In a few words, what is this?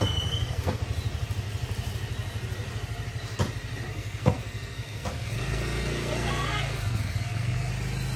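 street traffic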